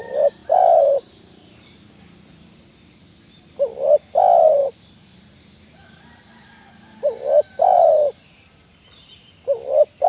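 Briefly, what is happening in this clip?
Spotted dove (tekukur) cooing: a phrase of two or three notes.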